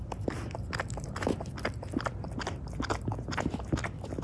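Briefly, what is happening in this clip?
Mother dog, a Pomeranian-Husky mix, licking and mouthing her newborn puppy to clean it and get it breathing.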